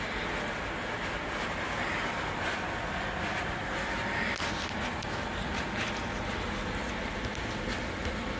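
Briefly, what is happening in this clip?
Handling noise over a steady background hiss.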